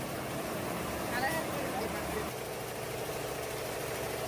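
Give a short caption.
Multi-head computerized embroidery machine (Tajima) running, its needles stitching in a steady, dense mechanical clatter and hum.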